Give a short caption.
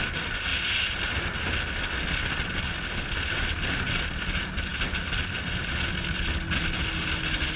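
Motorcycle riding at road speed.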